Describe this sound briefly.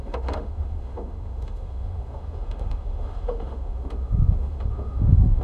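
Steady wind rumble on the microphone.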